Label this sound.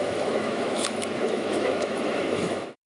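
traffic noise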